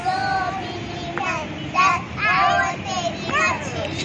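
Young girls singing a chanted rhyme together in a circle game, in short phrases with a few held notes.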